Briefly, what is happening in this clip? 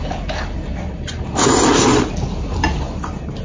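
People slurping noodles: several loud, wet slurps spread through, with quieter eating sounds and small clicks of chopsticks against bowls between them.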